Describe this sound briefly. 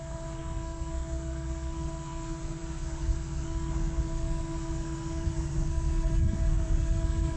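Distant approaching freight train led by a Norfolk Southern SD70ACC diesel-electric locomotive.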